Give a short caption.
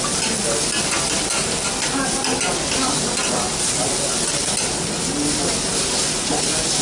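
Yakisoba noodles and cabbage sizzling on a hot steel teppan griddle, with sharp clicks and scrapes from two metal spatulas tossing and turning them.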